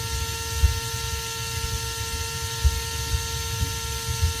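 Small electric fan motor salvaged from a remote-control helicopter, running steadily on a transformer with a loud, even electric whine of several steady tones.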